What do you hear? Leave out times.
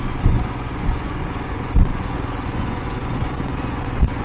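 Royal Enfield Himalayan's single-cylinder engine running steadily at highway cruising speed, heard from the riding position.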